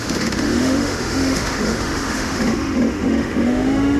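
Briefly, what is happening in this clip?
Dirt bike engine under way on a trail ride, its pitch rising and falling over and over with the throttle.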